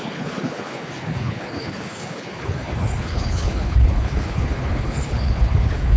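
Woodland birds calling faintly with scattered short, high chirps over a quiet outdoor hush. From about two and a half seconds in, a low, uneven rumble comes in and grows louder.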